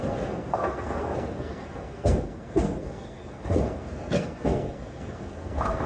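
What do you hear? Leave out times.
Bowling alley din: balls rolling down the lanes in a steady rumble, broken by about half a dozen sharp knocks and crashes of balls and pins.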